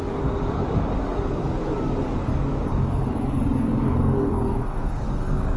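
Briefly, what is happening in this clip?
Wind rush and road noise while riding an electric dirt bike in city traffic, with motor vehicles passing.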